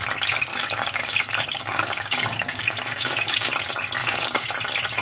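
Cubes of eggplant sizzling in hot vegetable oil in a frying pan: a dense, steady crackle of many small pops as more cubes are dropped in by hand.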